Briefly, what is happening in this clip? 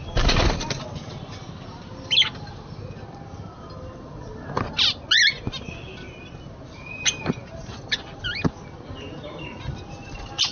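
Caged birds, among them lovebirds, giving short, sharp, high chirps, scattered singly and in a brief cluster, over a steady high hiss.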